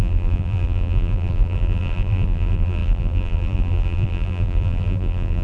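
Steady low rumble from the Falcon 9 first stage's nine Merlin 1D engines still burning just before main engine cutoff, with a faint high whine above it.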